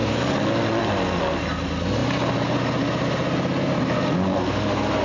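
Land Rover engine revving up and down several times under load as its mud-tyred wheels spin and churn in deep mud, the vehicle stuck and fighting for grip.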